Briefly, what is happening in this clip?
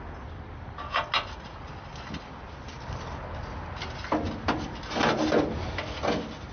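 Scattered metal clinks, taps and rubbing of a wrench and an oxygen sensor as the sensor is threaded back into a car's exhaust pipe.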